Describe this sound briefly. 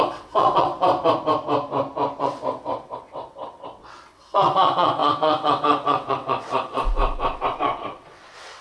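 Laughter in three long bouts of rapid, rhythmic 'ha-ha' pulses, each trailing off.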